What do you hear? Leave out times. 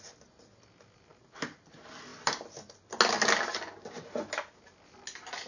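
A scoring stylus drawn through pattern paper along the grooves of a plastic scoring board, in several short scratchy strokes, with the paper turned on the board between them.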